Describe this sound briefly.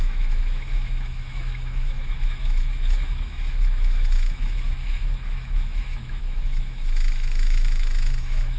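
Wind buffeting the microphone aboard a sailboat underway: a steady low rumble that rises and falls, with the rush of water along the hull.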